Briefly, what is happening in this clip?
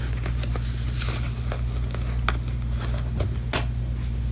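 Hands handling a cardboard and plastic product package: faint rustling and scattered small clicks.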